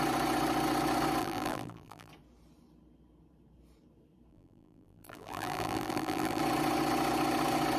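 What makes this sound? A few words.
sewing machine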